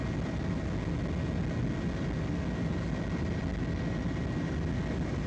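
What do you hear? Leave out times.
Helicopter in flight heard from inside the cabin: a steady, loud drone of rotor and engine, with a faint steady whine above it.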